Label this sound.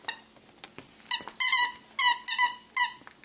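dog toy squeaker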